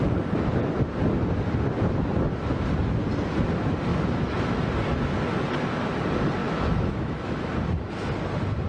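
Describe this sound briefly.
Wind buffeting the microphone: a loud, steady, rumbling noise.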